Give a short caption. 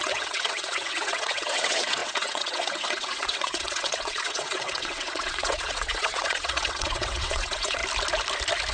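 Water running steadily down a small gold sluice box with green matting and trickling into the tub beneath, as paydirt is fed in by hand.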